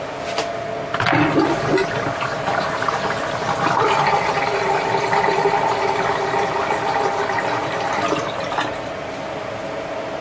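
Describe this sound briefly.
A few knocks.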